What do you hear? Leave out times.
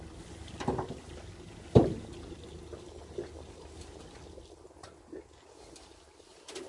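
Water lapping and splashing against a small boat's hull close to a reedy riverbank.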